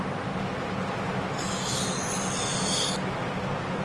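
Razor knife blade drawn across a vinyl decal's paper backing, slicing it off: a faint, high scratchy hiss lasting about a second and a half, starting a little before halfway through.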